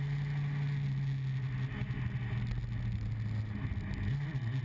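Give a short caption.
Honda CBR954RR Fireblade's inline-four engine running on the move, its note rising and falling with throttle and gear changes and revving up several times, over a steady rush of wind noise.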